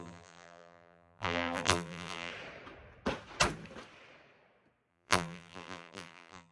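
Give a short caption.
Rifle gunshots fired singly, including an AK-pattern rifle: about ten sharp cracks at irregular intervals, several in quick pairs, each trailing off in echo from the covered firing line.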